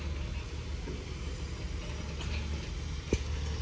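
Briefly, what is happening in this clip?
Heavy construction machinery running: a steady low diesel rumble, with scattered metallic clanks and clicks.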